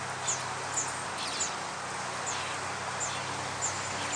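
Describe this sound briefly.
Birds chirping.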